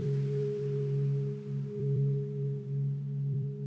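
Background meditation drone: a few steady low held tones, like a singing bowl or tuning fork, wavering slowly in loudness.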